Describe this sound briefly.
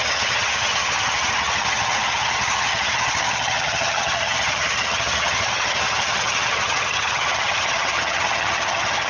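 A stationary engine-driven water pump running steadily at the mining pit, its motor chugging with a fast, even beat.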